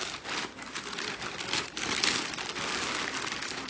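Crinkling and rustling as clothing and its plastic wrapping are handled, an uneven run of short crackles.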